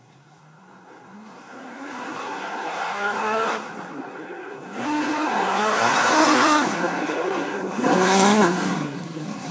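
Engine of a hose-team race car accelerating hard down a drag strip toward the listener. The engine note climbs in pitch, breaks off and climbs again several times, and is loudest near the end before falling away.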